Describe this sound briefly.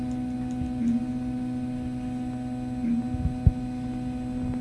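EPAX X1 resin printer's Z-axis stepper motor running steadily, raising the build plate up its lead screw.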